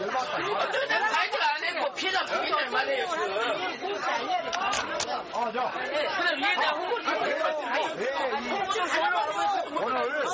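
Several people talking loudly at once in Korean, their voices overlapping in an argument.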